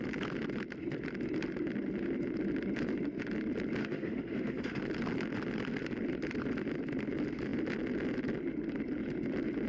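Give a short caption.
Steady wind rush on the microphone mixed with constant light rattling and knocking, as from a mountain bike ridden over rough ground.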